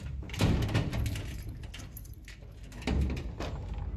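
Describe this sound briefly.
A car door being handled, opened and shut.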